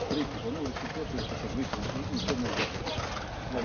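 Outdoor background of people talking indistinctly, with birds calling, among them cooing pigeons or doves.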